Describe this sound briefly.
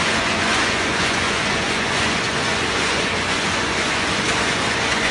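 Fully automatic horizontal hydraulic baling press running: a steady, loud mechanical noise with a constant low hum.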